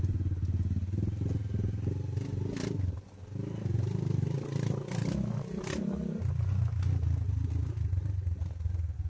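Small motorcycle engine running under load on a rocky dirt track. Its note drops for a few seconds a little after the start, while the bike rattles and gives a few sharp knocks over the rough ground, then picks up again.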